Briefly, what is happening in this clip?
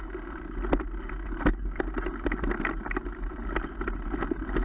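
A mountain bike riding fast over a bumpy dirt trail, heard from a camera mounted on the bike: steady rolling noise from the tyres and frame, with frequent sharp rattles and knocks as it goes over bumps.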